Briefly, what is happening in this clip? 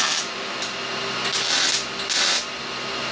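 Electric welder stitch-welding steel at the front radiator support of a 1957 Chevy.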